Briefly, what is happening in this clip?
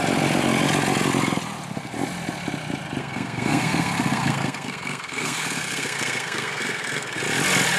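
Air-cooled single-rotor Wankel engine of a Hercules motorcycle running.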